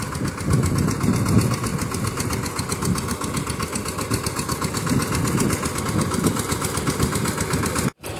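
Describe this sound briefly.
VST Shakti 130 DI power tiller's single-cylinder diesel engine running steadily under load as it pulls an inter-cultivator through crop rows, with a rapid, even beat of firing pulses.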